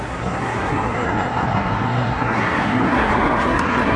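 Steady street traffic noise, slowly growing louder.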